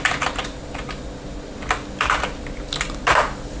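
Computer keyboard typing: a quick run of keystrokes at the start, then a few separate clicks, the loudest about three seconds in.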